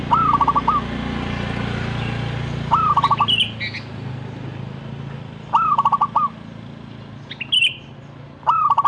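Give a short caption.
Zebra dove (perkutut) cooing.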